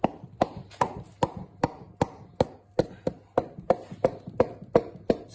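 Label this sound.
hammer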